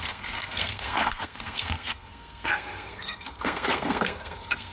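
Handling noises at the car's front wheel: a string of short rustles and scrapes with a few light metallic clicks and clinks, as hands, camera and a spanner move around the brake caliper.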